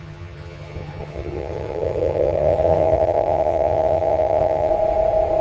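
Meepo electric skateboard's brushless hub motor spinning up with no rider on the board, in high speed mode: a whine that rises in pitch for about two seconds, then holds steady.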